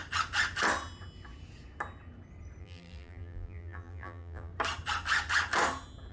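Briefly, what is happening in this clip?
Cordless drill with a 4 mm hex bit running down the allen bolts on a brake rotor in a cross pattern.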